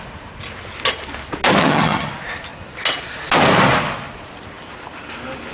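81 mm mortar firing two rounds in quick succession, about two seconds in and again just under two seconds later. Each report is loud and dies away over about half a second, with a short knock just before it. The fading tail of a previous round is heard at the start.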